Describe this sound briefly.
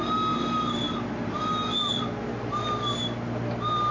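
Steady hum and indistinct voices inside a parked passenger rail car.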